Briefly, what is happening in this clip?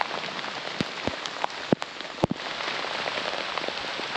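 Heavy rain falling steadily, with scattered sharp ticks of drops close to the microphone.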